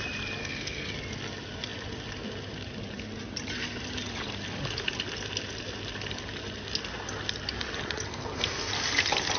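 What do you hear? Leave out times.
Besan-battered fish pieces sizzling in hot ghee in an aluminium pot.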